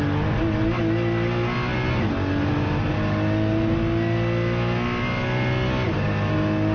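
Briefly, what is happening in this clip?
Porsche GT4 race car's flat-six engine, heard from inside the cabin, running hard on track: its pitch climbs repeatedly and drops suddenly at each upshift, with some stretches of falling pitch as it slows.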